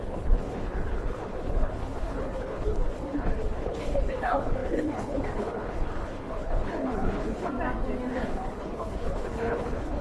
Hala Górniak, ul.Piotrkowska 317 Górna, Łódź, Polska - hall meat/hala mięsna
hall where meat is sold
18 October, ~11:00